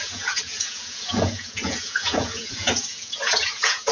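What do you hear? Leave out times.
Water running from a flexible-hose kitchen tap into a stainless steel sink while dishes and cutlery are washed.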